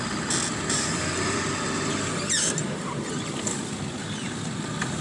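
4x4 truck driving, heard from inside the cab: a steady low rumble of engine and road noise. About two and a half seconds in comes one short, sharp sound that falls in pitch.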